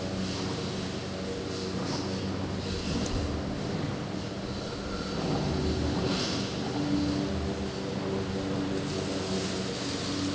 Sulphur Beach Reserve (Low Tide)
Walk along Sulphur Beach reserve at low tide
Auckland, New Zealand, 27 September